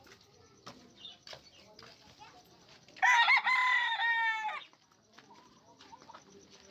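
A rooster crows once, loud, for about a second and a half starting around three seconds in, the call breaking into a wavering tail at the end. Quieter clucks and small knocks come and go around it.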